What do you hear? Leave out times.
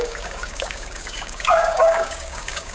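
Dogs barking again and again, short barks at irregular intervals with some longer calls falling in pitch, over the steady trickle of a small garden pond fountain. The barking is the nuisance barking from a neighbouring dog breeder's premises.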